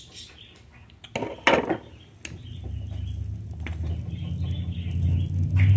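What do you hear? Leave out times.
A few sharp clinks of a utensil against a pot or dish.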